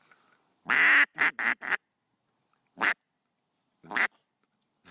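Duck call blown in a quacking sequence: one long quack about a second in, followed at once by three quick short quacks, then two single quacks a second or so apart.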